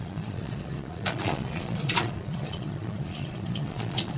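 A handful of light clicks and taps of metal tweezers and small parts being worked into the front power-switch opening of a steel PC case, over a steady low hum.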